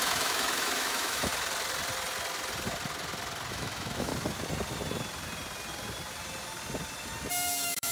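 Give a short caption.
Mitsubishi Canter's 4M50 turbodiesel engine running steadily at idle with a steady whine.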